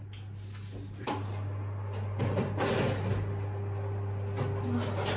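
Oven door pulled open with a clunk about two and a half seconds in, followed by a steady hum and a few light knocks.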